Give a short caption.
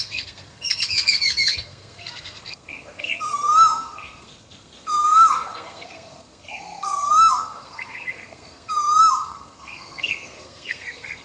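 Many small birds chirping and twittering.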